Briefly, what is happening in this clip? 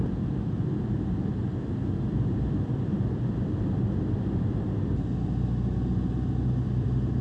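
Steady road and engine noise inside a moving car's cabin.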